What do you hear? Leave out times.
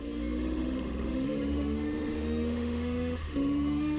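Dirt bike engine being ridden off-road, its revs rising and falling over and over as the throttle is opened and shut.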